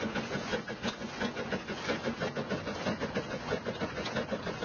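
Narrow-gauge steam locomotive running, its working noise coming as a rapid, uneven beat of pulses, several a second.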